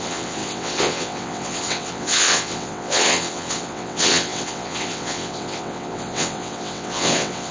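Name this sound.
plastic wrap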